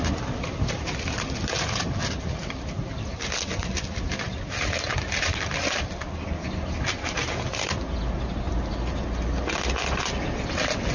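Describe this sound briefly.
Prairie dogs gnawing on puffed-rice cakes: faint, irregular crisp crunches and snaps, often in quick little clusters, as they bite pieces off the dry cakes.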